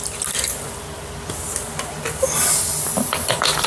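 Wood vinegar trickling from a bottle into a small plastic cup, faint and wet, followed in the last second by a quick cluster of light clicks and knocks as the bottle and cup are handled and set down.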